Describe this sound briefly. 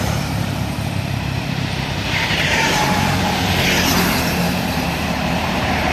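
Steady road traffic: motorcycles and diesel trucks passing one after another.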